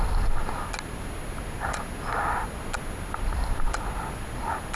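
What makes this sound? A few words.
ticking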